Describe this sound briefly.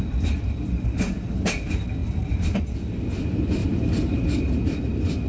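Narrow-gauge train running, heard from an open carriage: a steady rumble of wheels on the track with frequent clicks and clacks, over a thin steady high whine.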